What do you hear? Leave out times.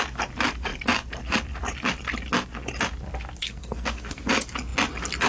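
Close-miked eating sounds.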